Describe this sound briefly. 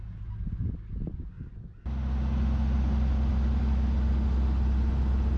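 Small two-stroke 360cc Daihatsu Hijet engine running loud and steady at an even speed.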